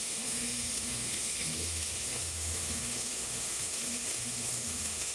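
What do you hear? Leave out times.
Chopped tomato, onion, bell pepper and crushed garlic sizzling steadily as they sauté in a frying pan, stirred with a silicone spatula.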